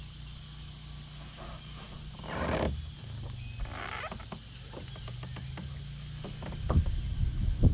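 A steady high-pitched insect drone over a low hum, with a few rustles and clicks, then louder knocks and rumbling near the end as gear is handled in a plastic kayak.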